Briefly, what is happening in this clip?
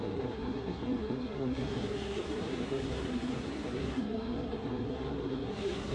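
Airbrush spraying, heard as two spells of even air hiss.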